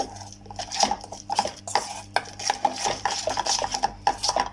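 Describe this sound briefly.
A metal spoon mixing a thick spice paste in a stainless steel bowl: rapid clinks and scrapes of the spoon against the steel.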